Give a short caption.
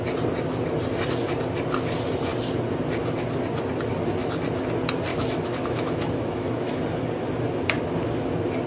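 Hand bearing scraper shaving a babbitt bearing surface in a series of light scratching strokes.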